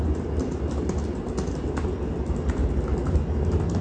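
Computer keyboard being typed on: a run of quick, irregular keystroke clicks as a short phrase is entered, over a low steady hum.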